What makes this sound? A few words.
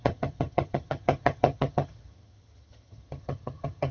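silicone mold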